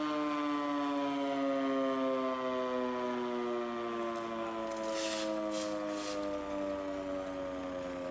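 Fire station's roof-mounted alarm siren calling out the volunteer firefighters, one steady wail slowly falling in pitch.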